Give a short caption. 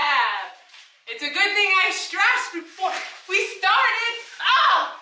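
Speech: a high-pitched voice calling out in short bursts.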